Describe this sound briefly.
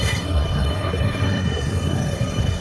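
Interior of a TSR electric multiple unit suburban train in motion underground: low wheel-and-track rumble with steady thin electrical whine tones above it, easing a little in loudness as the train runs into a station.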